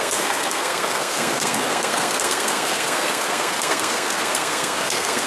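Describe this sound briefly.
Gentle, steady rain falling, an even hiss with occasional sharper single drop ticks.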